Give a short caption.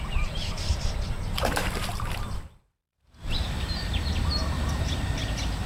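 Small birds chirping over a steady low rumble.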